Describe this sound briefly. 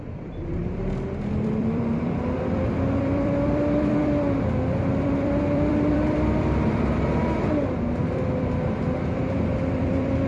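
Volvo B7TL double-decker bus heard from the upper deck, its drivetrain running with a steady drone and whine.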